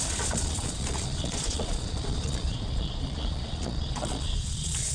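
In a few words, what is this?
insects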